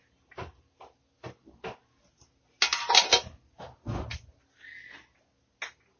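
A few light taps and clicks, then a flat aluminium plate set down over an aluminium kadai as a lid, clattering metal on metal about two and a half seconds in and again briefly about a second later.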